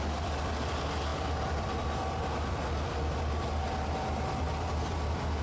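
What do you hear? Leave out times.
Diesel-electric freight locomotives, EMD GT26CU-2 and GU26CU-MP units, running under load as they pull a train past.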